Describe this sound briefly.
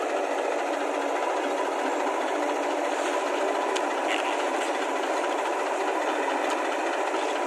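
A small engine running steadily with a light rattle; the sound is thin, with no deep low end.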